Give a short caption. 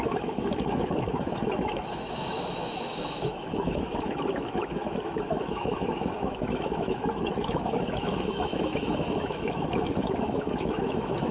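Scuba diver breathing through a regulator underwater.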